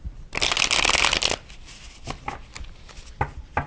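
A deck of tarot cards shuffled by hand: a quick burst of rapid card flicks about half a second in, lasting about a second, then a few separate soft clicks of the cards being handled.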